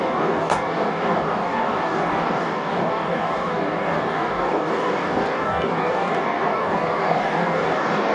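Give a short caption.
WMW Fritz Heckert BR 40x1250 radial drilling machine running, with a steady mechanical drive noise and a sharp click as a control is worked.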